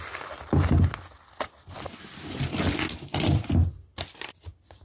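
Parcel wrapping being pulled and torn open by hand, crinkling and tearing, with dull thumps from the box being handled about a second in and again past three seconds in.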